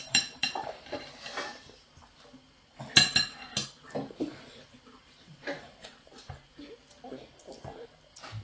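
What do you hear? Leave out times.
A metal fork clinking and scraping against a ceramic plate.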